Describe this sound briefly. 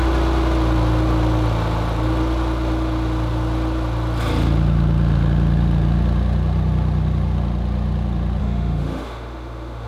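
Porsche 911 GT2 RS's 3.8-litre twin-turbo flat-six idling through its valve-controlled titanium exhaust. The level steps up and down several times as the exhaust valves are switched open and closed.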